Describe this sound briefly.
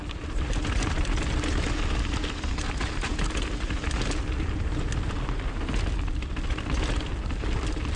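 Mountain bike rolling fast down a hard-packed dirt trail, heard from a camera on the rider. Wind buffets the microphone with a steady low rumble under the tyre noise, and frequent short knocks and rattles come as the bike goes over bumps.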